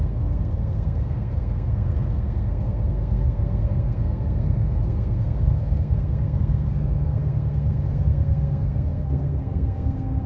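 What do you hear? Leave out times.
Cabin noise of a Scania K360EB4/Irizar i6 coach on the move: steady low engine and road rumble with a constant whine of several fixed tones.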